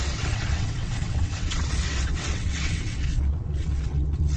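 A paper napkin rustling and crinkling as it is rubbed over hands and mouth, dying down after about three seconds.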